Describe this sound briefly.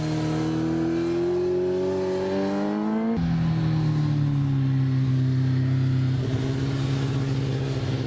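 Sport motorcycle engines revving hard through a run of corners. Their pitch climbs as they accelerate and drops again, with several abrupt breaks where one rise ends and the next begins.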